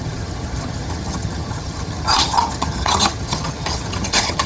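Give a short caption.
Small paperboard cube box being opened by hand.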